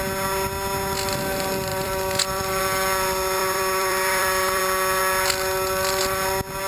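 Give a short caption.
Twin D2826-6 2200 kV brushless motors spinning 6x4 propellers on a small FPV plane in flight, a steady buzzing drone at a near-constant pitch over a low rushing noise, heard from a camera mounted on the plane.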